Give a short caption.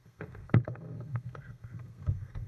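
A fishing kayak moving through calm water: irregular splashes, sloshing and low knocks of water against the hull and paddle.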